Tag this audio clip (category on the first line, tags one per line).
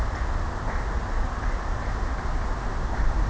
Soundscapes > Nature
meadow
soundscape
phenological-recording
raspberry-pi
nature
alice-holt-forest
natural-soundscape
field-recording